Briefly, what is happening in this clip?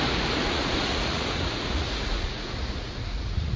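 Ocean surf breaking and washing onto a sandy beach.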